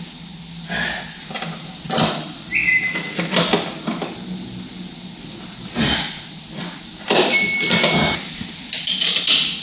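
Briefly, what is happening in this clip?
Scattered clinks, knocks and scrapes of hand tools on metal at a Ford Mustang S550's rear differential mounts.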